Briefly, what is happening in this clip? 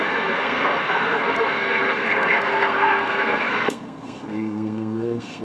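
A Galaxy CB radio's speaker carrying a loud, garbled transmission.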